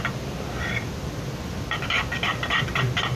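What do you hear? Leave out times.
Glue-and-borax slime being stirred while it is still sticky.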